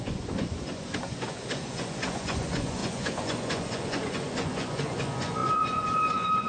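W.G. Bagnall 2-4-0 tank steam locomotive chuffing past at low speed with a quick, regular beat, hauling a rake of open passenger coaches. About four and a half seconds in, a steady high-pitched tone joins it and holds to the end.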